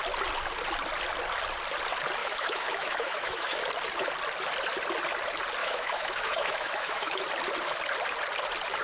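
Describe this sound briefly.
Shallow rocky stream running over and between stones in a small riffle: a steady, unbroken rush of water.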